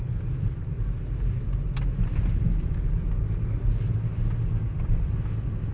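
Inside a car's cabin as it pulls away from a traffic light on a rain-wet road: a steady low rumble of engine and road noise, with a few faint clicks about two and four seconds in.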